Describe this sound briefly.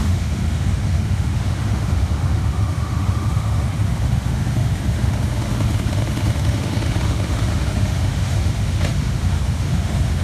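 A long column of motorcycles, mostly Harley-Davidson V-twins, riding past slowly in a parade, their engines blending into one continuous low, steady drone.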